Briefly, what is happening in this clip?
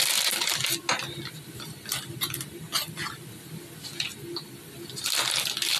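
Clear plastic piping bag crinkling and a plastic spoon scraping as white paste is spooned into the bag: irregular bursts of rustling with a few sharp clicks.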